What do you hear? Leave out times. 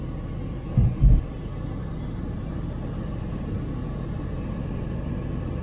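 Steady road and engine rumble inside a moving car.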